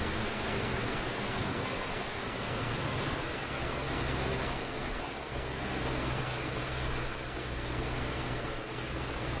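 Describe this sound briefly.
1991 Ford Mustang GT's 5.0-litre V8 idling steadily on a cold start. Its throttle body and idle air bypass have just been cleaned and fitted with new gaskets to cure a hunting idle.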